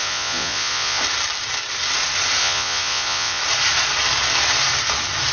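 Sliced onions, green chillies and masala paste sizzling faintly in oil in a nonstick pan as a wooden spatula stirs and scrapes them.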